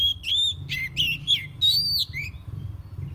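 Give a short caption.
Oriental magpie-robin singing.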